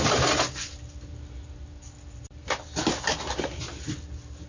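A brief rustle of a cardboard box being handled, then a few sharp clicks and knocks as the plastic latches of a hard chainsaw carrying case are snapped open and the lid is lifted.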